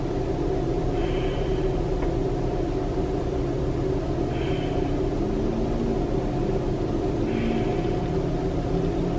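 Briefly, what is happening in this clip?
Steady low rumble of a car's engine and road noise heard from inside the cabin while driving.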